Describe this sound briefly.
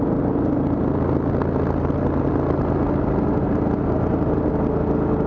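Triumph Thunderbird motorcycle engine running steadily at highway cruising speed, with wind rushing past the camera.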